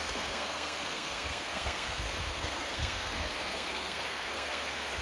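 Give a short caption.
Shallow creek water rushing over rocks and a debris jam.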